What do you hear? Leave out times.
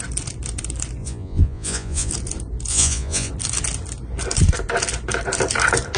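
Mini neodymium magnetic balls clicking and clattering as they are handled and snapped together, with a few longer scraping rasps as a plastic card is pushed across the block of balls.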